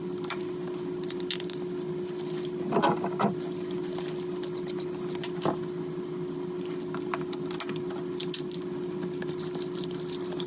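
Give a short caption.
Scattered light clicks and metallic taps of hands and tools working on the shower valve's supply piping behind the tiled wall, with a few sharper knocks, over a steady low hum.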